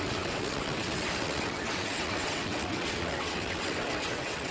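Freight car wheels and trucks rolling past close by in a steady rumble, with clacks as the wheels cross a bolted rail joint.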